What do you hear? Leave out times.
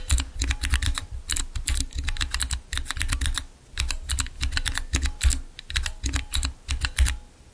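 Typing on a Cherry MX mechanical keyboard: rapid runs of sharp key clicks with a low clack as each key bottoms out. The runs are broken by short pauses.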